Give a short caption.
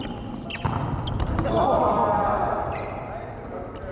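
Volleyball rally in a large gym.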